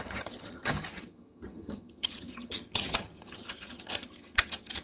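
Foil packaging crinkling as it is handled: a foil sleeve pouch and foil tablet blister packs, in scattered, irregular crackles.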